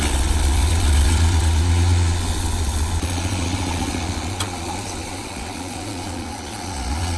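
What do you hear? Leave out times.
Diesel engines of heavy earthmoving machinery running steadily, their low note dipping and rising a couple of times as the machines work.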